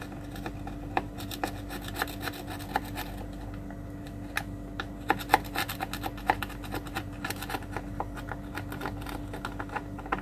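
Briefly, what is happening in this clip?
Small hand tools clicking and scratching on a circuit board as tiny components are worked on, in quick irregular ticks over a steady low hum.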